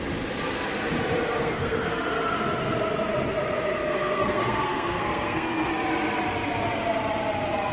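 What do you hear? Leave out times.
Busan Metro Line 2 electric subway train pulling into the station and slowing, its cars running past. A whine in several tones falls steadily in pitch as it slows, over the rumble of the wheels on the rails.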